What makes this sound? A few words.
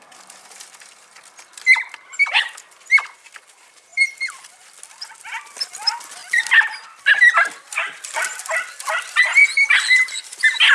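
dog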